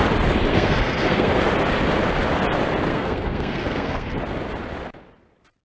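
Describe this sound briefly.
Airflow rushing over the microphone of a camera mounted on a 1/8-scale Nemere model glider in flight: a steady, loud noisy rush with no motor, easing slightly.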